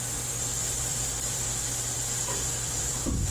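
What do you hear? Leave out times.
Chicken drumsticks sizzling steadily over hot charcoal on the grill grate.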